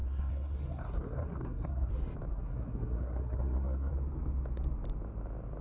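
A car's engine and tyre noise heard from inside the cabin while driving: a steady low drone with road hiss that grows a little fuller about a second in.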